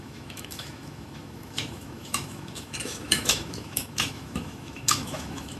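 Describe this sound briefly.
Close-miked eating of chicken biryani by hand: wet chewing and mouth clicks, scattered through.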